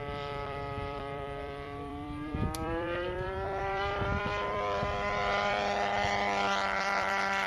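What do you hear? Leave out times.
DLE-20 single-cylinder two-stroke gasoline engine of an RC Sig P-51B Mustang in flight, turning a 16x8 propeller: a steady buzzing drone.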